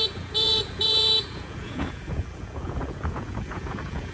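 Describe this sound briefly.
Motorbike horn.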